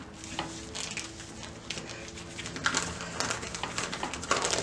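A plastic freezer bag of flattened minced meat crinkling and rustling as gloved hands fold and smooth it. The crackling gets busier about two and a half seconds in.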